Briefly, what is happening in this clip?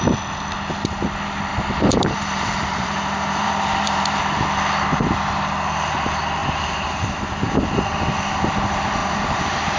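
Diesel engines of crawler bulldozers, an Allis-Chalmers HD11 and a Caterpillar D6, running steadily under load while pushing brush and soil, with scattered clanks from tracks and blade.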